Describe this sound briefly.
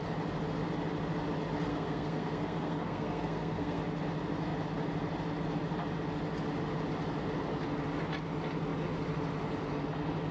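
A rotary impact crusher running steadily: a loud, continuous mechanical drone with a constant hum and occasional sharp clicks. Its conveyor is discharging crushed material.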